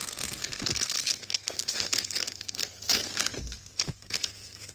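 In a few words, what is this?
snack packet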